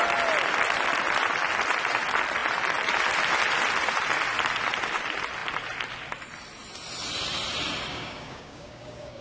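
A large crowd applauding, with a few whistles right at the start, dying away after about six seconds.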